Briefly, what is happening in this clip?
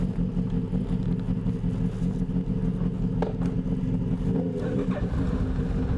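Motorcycle engines idling steadily at close range.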